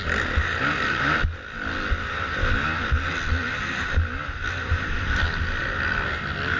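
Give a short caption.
Kawasaki motocross bike's engine, heard close up from on board, revving up and down as it is ridden hard over a dirt track.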